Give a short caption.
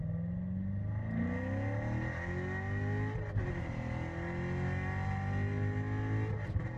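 2014 C7 Corvette's 6.2-litre LT1 V8, heard from inside the cabin, accelerating through the gears of its manual gearbox. The pitch climbs and drops at each upshift.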